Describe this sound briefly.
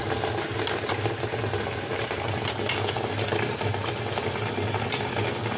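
Sugar syrup simmering under a soaked bread kadayıf in a wide enamel pan on a gas burner, a steady bubbling hiss. Scattered light clicks come from a metal spoon against the pan and dessert as syrup is spooned over it.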